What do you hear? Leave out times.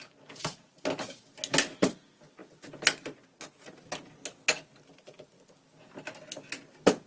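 Irregular clicks and clacks of a MEC Junior Mk 5 single-stage shotshell press being worked by hand: the handle stroking and 12-gauge shells being set into and taken out of the stations.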